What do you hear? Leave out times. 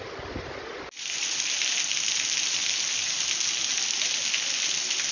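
Heavy rain pouring down on a street.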